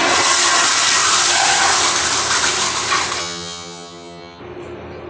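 2000s Crane Whirlton toilet flushing: a loud rush of water starts suddenly, then drops to a quieter run of water about three and a half seconds in.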